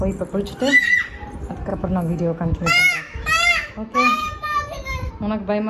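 A toddler's high-pitched playful vocalising: a short call about a second in, a couple of sharp rising squeals about three seconds in, then a longer drawn-out call.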